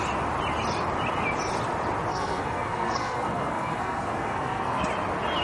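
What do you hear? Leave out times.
Steady outdoor background noise with small birds chirping now and then.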